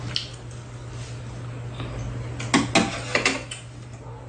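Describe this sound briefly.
Metal spoons and chopsticks clinking and tapping against bowls at a meal: a scatter of short light clicks.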